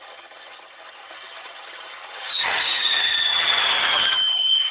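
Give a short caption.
Stryker tank novelty firework burning with a steady fizzing hiss as it spews sparks and smoke. The hiss builds.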